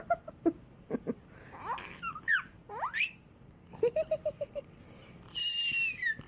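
Baby vocalising and laughing while being tickled: a held coo, then sharp rising squeals, a quick run of short giggles, and a loud high squeal that falls in pitch near the end.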